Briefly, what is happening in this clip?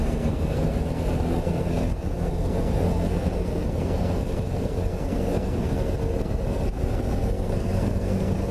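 Suzuki V-Strom motorcycle's V-twin engine running at speed, its note rising and falling several times with throttle and gear changes.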